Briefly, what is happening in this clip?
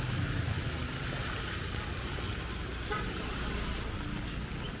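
Street traffic in heavy rain.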